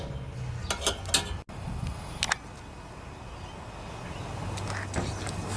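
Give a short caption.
Hammer tapping a steel punch to bend the locking tabs over the muffler mounting bolts on a Briggs & Stratton engine.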